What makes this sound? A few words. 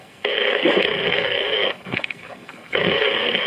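animal bell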